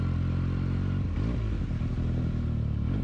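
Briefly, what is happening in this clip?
Benelli TNT 300 motorcycle's parallel-twin engine through its stock exhaust, running under way.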